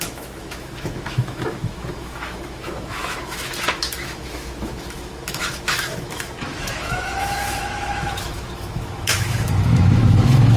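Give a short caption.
Light crackles, clicks and rustles of adhesive-tape backing being peeled and a plastic roof spoiler being pressed onto a car's rear window.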